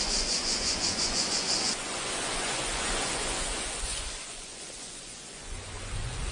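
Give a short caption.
Recorded beach ambience.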